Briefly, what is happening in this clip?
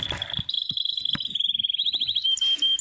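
Songbird, canary-like, singing in long, fast, high-pitched trills and rolls with sliding notes.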